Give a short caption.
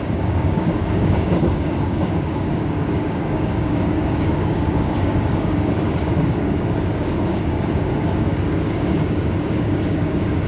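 Inside a Class 159 diesel multiple unit on the move: a steady rumble from the wheels on the rails and the underfloor diesel engine, with clickety-clack over rail joints and points.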